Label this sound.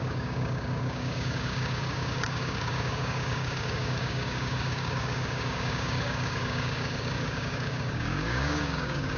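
snowmobile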